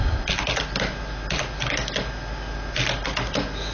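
Typing on a computer keyboard: three short bursts of keystrokes, about half a second in, around two seconds in and about three seconds in.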